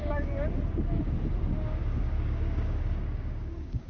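Steady low outdoor rumble, with a person's voice briefly at the start.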